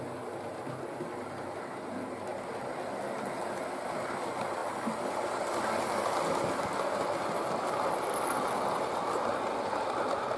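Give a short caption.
Hornby OO gauge model train running on the layout's track: a steady rumbling whirr of metal wheels on the rails and the locomotive's motor.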